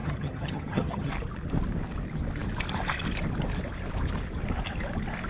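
Wind rumbling on the microphone aboard a small fishing boat, with water lapping against the hull and a few light knocks.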